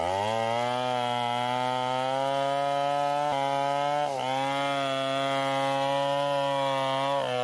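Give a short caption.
Chainsaw running at high revs while cutting wood, its pitch wavering under load.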